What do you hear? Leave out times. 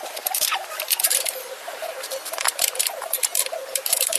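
Ratchet wrench clicking as it turns the threaded rod of a bush puller, drawing the engine mounting (foundation) bush out of a Honda Activa scooter engine.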